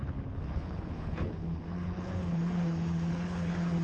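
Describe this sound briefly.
Rally car at speed on a gravel stage: engine running hard under a heavy rush of wind buffeting the microphone and gravel road noise.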